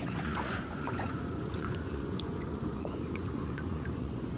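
Steady low rumble of a boat under way on open water, with a few faint clicks.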